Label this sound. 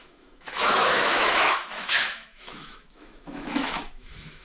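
trowel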